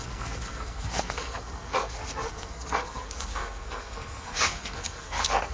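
Two dogs play-fighting, making short vocal sounds in quick bursts about once a second, the loudest near the end.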